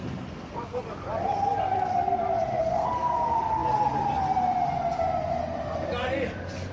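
A siren sounding in the street: one long tone that starts about a second in, jumps up in pitch midway, then slides slowly down and fades near the end. Brief voices are heard at the start and near the end.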